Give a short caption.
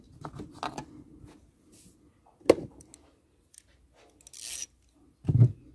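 Plastic air filter housing of a Renault Trafic 2.0 dCi engine bay being handled and pressed into place, with irregular knocks and rattles.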